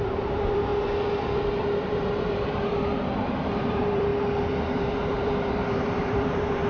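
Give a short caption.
City street traffic with a steady engine drone.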